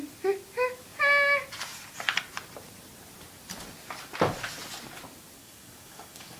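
A child hums four short notes, each higher than the last, the fourth held a little longer. Faint rustling follows, with a soft knock about four seconds in.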